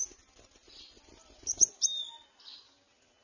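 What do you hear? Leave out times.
Nestling birds begging.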